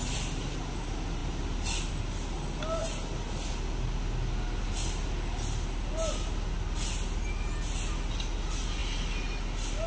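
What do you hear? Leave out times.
Mercedes-Benz 1626 coach's diesel engine running low and steady as the bus pulls away slowly.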